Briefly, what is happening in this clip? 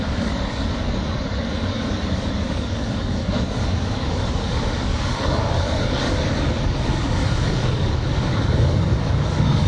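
Chengdu F-7 fighter jet's turbojet engine running on the runway.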